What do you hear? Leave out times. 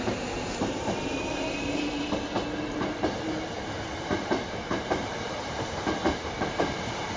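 Out-of-service Hankyu electric train running along the platform: wheels clacking over the rail joints, with a faint motor whine slowly rising in pitch.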